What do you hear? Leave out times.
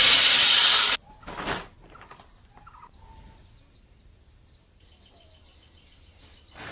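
Dry corn kernels pouring from a woven plastic sack into a metal pot.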